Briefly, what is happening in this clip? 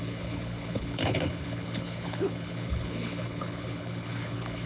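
Handling noise as leaves and grass are put into a plastic ant container.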